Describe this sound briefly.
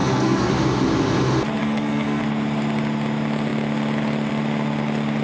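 Grumman Goose's Pratt & Whitney R-985 radial engines and propellers in cruising flight.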